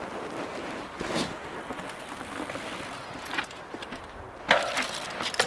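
Mountain bike rolling down a dirt trail: a steady rushing noise from the tyres and air, with a few scattered rattles and clicks from the bike.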